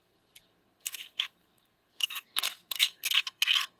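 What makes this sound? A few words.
mortar and pestle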